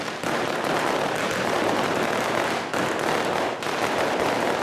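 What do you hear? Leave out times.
A beehive rocket tower (Taiwanese fengpao) firing a dense, unbroken barrage of rockets and firecracker bangs.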